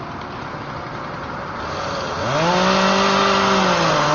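Chainsaw revving up about two seconds in and running at high speed, easing off slightly near the end.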